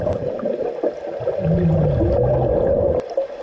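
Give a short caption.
Diver breathing through a regulator underwater.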